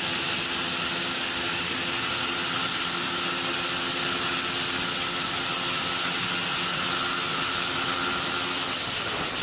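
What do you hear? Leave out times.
Bajaj Pulsar 200 NS single-cylinder engine running at high revs down a straight, held at a steady pitch over loud wind rush.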